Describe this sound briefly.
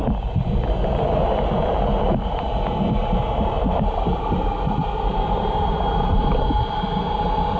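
Muffled, steady underwater rumble and gurgling of moving water, as heard through a submerged camera, with small scattered ticks.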